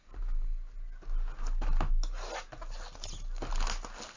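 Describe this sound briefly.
A sealed box of trading cards being opened: paper-and-plastic wrapping torn and crinkled by hand, in irregular bursts of tearing and crackling with occasional knocks of cardboard on the table.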